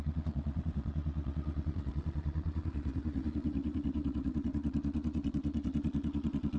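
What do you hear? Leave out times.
Honda Rebel 500 parallel-twin engine through a TBR Comp S slip-on silencer, revs falling as the bike slows.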